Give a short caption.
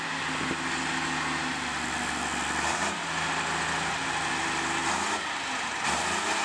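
Diesel engine of a railway draisine (track maintenance vehicle with crane) running as the vehicle moves off along the track.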